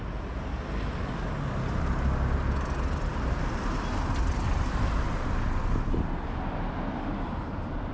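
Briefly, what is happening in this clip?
Road traffic: a motor vehicle running close by.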